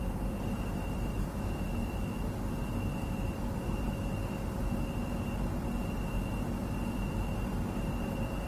Soundscapes > Urban
Summer Night Ambience – Heat, AC Units, Sparse Traffic
A warm Georgian summer night soundscape with humming air conditioners, distant courtyard noise, and occasional passing cars. Calm, atmospheric, slightly urban. If you’d like to support my work, you can get all my ambience recordings in one pack on a pay-what-you-want basis (starting from just $1). Your support helps me continue creating both free and commercial sound libraries! 🔹 What’s included?
noise, warm, Tbilisi, summer, courtyard, AC, heat, Georgia, city, field-recording, cars, night, traffic, hum